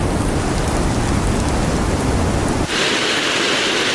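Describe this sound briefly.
Steady wind rumble with faint scattered crackles.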